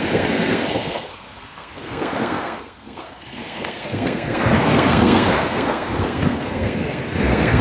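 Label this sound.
waves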